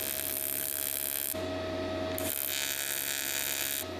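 AC TIG welding arc on aluminium sheet, buzzing and hissing in two runs of about one and a half seconds each with a break of about a second between them.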